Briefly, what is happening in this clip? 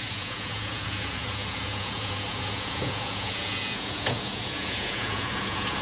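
Picture-frame moulding cutting machine switched on and running steadily, cutting frame moulding at 45 degrees.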